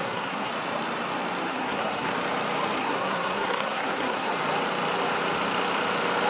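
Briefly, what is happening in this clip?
Steady city street traffic noise with a truck engine idling.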